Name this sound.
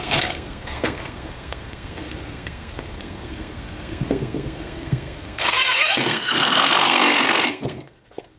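power drill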